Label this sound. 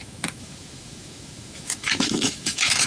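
paper pages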